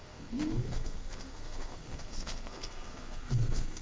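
Marker pen writing on paper, a run of short strokes as a symbol and a word are written out.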